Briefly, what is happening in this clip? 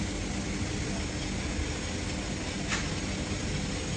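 A steady low mechanical hum, with scattered knocks and clicks.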